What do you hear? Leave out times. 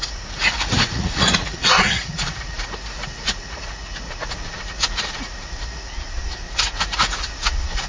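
Hands working the plastic dash bezel and its clips loose on a Ford F-550's dashboard: scattered clicks, knocks and rattles of plastic trim, over a low steady hum.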